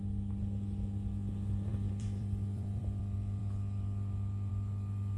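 Steady low electrical mains hum with fainter higher overtones, from the powered-on pinball machine's electrics.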